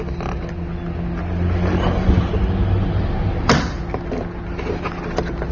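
Small clicks and knocks of hand tools and parts being worked in a car's engine bay, with one sharp snap about three and a half seconds in, over a steady low hum.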